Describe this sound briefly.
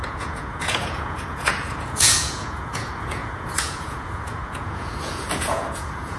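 Irregular clicks, taps and knocks of hard plastic and metal parts and hand tools handled during repair of a spray drone's arm-lock mechanism, as a rubber sleeve, bolt and spring are fitted and a screw is driven.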